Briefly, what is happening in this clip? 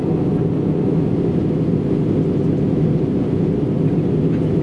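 Airbus A319 passenger cabin in flight on its descent: the steady low drone of engine and airflow noise heard from inside the cabin.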